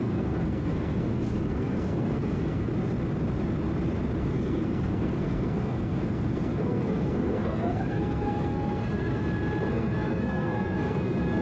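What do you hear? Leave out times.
Steady loud rumble of a Japan Airlines Boeing 767-300 jet.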